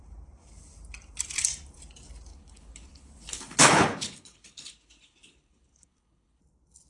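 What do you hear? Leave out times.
A few irregularly spaced sharp pops from an airsoft replica being fired.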